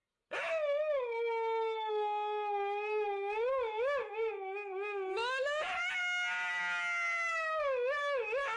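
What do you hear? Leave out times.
Husky howling.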